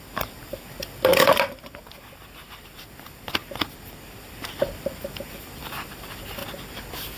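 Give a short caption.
Leather being worked with a metal rotary hole punch: a sharp click.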